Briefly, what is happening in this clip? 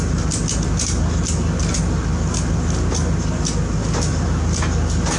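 Ratchet strap being cranked by hand.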